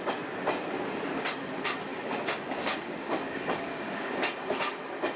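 Passenger coaches of an ICF-built rake rolling past at low speed as the train pulls away, their wheels clacking over rail joints in quick, irregular clicks over a steady rumble.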